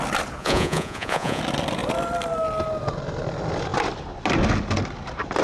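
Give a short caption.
Skateboard wheels rolling on concrete.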